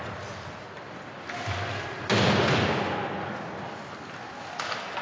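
One loud bang against the ice rink's boards about two seconds in, echoing through the arena for about a second.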